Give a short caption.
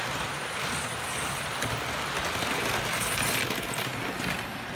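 HO scale model train running on the layout's track: a steady rolling rattle of wheels and motor.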